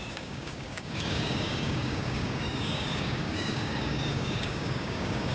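Outdoor ambience: a steady low rumble with faint high chirping over it, becoming louder about a second in. A few soft clicks come before that.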